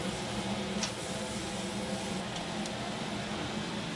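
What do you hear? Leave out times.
Food sizzling steadily on a hot cooking surface, over a constant low hum, with a few faint clicks.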